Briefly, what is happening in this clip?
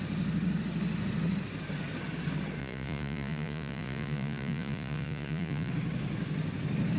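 Triumph Scrambler 900's parallel-twin engine running steadily under way, with a steady rush of wind and road noise over it.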